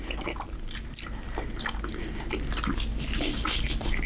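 Close-up chewing of a mouthful of tagliatelle in meat sauce, with many small irregular wet clicks and smacks of the mouth.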